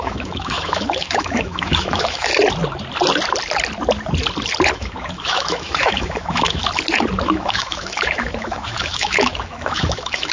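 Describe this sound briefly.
Kayak paddling on calm water: the paddle blades dip and drip, with many small splashes and clicks.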